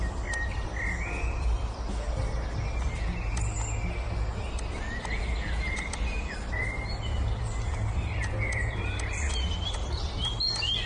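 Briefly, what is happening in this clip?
Birds chirping and calling over a steady low rumble.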